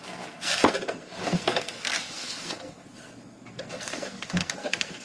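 A large plastic bag wrapped around a guitar rustling and crinkling as it is lifted out of a cardboard shipping box, with the box's cardboard scraping and bumping.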